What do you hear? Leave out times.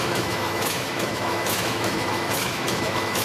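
Horizontal pouch filling and packing machine running.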